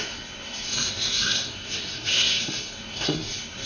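Hobby servo motors of a homemade wooden robot arm driving in several short, raspy bursts of gear buzz as the arm swings down. The loudest burst comes about two and a half seconds in.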